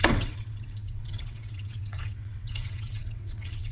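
Metal spatula mixing saucy macaroni and prawns in a metal oven dish: soft, wet squelching and dripping, with one sharp knock near the start.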